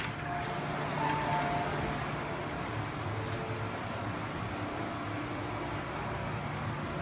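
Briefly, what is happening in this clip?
MTR Island Line M-Train subway train rumbling steadily alongside the platform.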